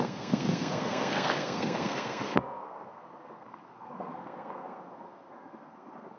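Nautic Jet jumping boat hitting the water at the foot of its ramp and skimming across the pool. A loud rumble at the impact turns into a rushing hiss of spray and water, which cuts off suddenly about two seconds in and leaves a much fainter wash as the boat slows.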